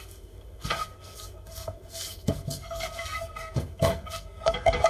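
Silicone basting brush swiped around a nonstick frying pan, spreading cooking oil: a run of uneven soft rubbing strokes, with a sharp knock at the very end.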